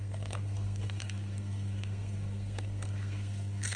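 A child chewing a fresh chilli, a scatter of faint short wet mouth clicks with a sharper one near the end, over a steady low electrical hum.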